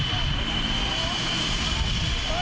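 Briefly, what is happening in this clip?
Turbine helicopter running on the ground: a steady high whine over a dense low rumble, with people calling out over it.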